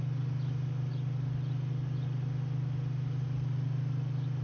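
Lawn mower engine running at a steady speed: a loud, even, low drone.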